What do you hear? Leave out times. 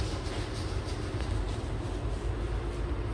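Shaving brush working foam lather onto a stubbled chin and neck.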